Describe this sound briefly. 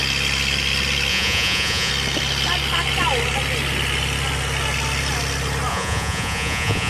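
A boat's engine runs steadily with an even low hum, while people chat over it.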